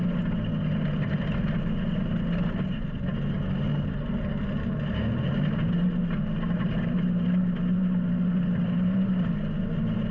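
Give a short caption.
Can-Am Maverick X3 XRS Max UTV's turbocharged three-cylinder engine running steadily under load while driving on sand.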